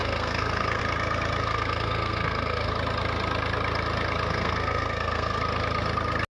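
Massey Ferguson 240 tractor's three-cylinder Perkins diesel engine running steadily while pulling a disc ridger through the soil. It cuts off suddenly near the end.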